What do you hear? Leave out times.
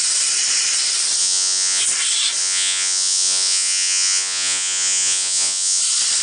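Dry steamer nozzle hissing steadily as it is worked into the crevices of a bed frame, the hiss swelling and dipping as the nozzle moves.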